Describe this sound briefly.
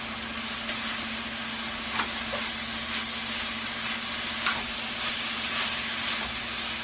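Ground pork sausage and shredded cabbage coleslaw mix sizzling in a wok while being stirred with a wooden spatula, which scrapes and knocks against the pan a few times. A steady low hum runs underneath.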